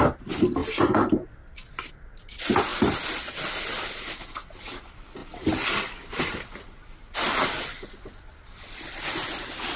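Quick-release bar clamps clicking and knocking as they are released and taken off the seat. Then a clear plastic sheet crinkles in several bursts as it is pulled off the chair seat.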